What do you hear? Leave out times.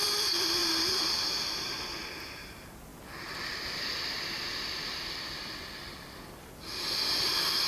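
A woman's slow, deep, audible breathing.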